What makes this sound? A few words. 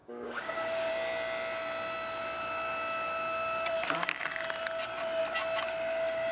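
log splitter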